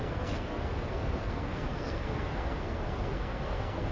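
Steady outdoor background hiss with no distinct source standing out, and a faint tick about half a second in.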